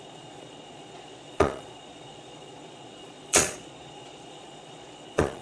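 Three darts, 18-gram darts fitted with steel-tip conversion points, striking a bristle dartboard one after another, each landing as a short sharp thud about two seconds apart.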